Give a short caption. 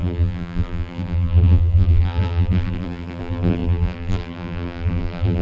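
Mountain bike riding down a rocky sandstone trail: wind buffeting the microphone over the rumble of tyres on rock and dirt.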